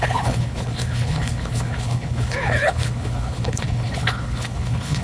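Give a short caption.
Newborn pug puppies nursing, with small clicks and rustles.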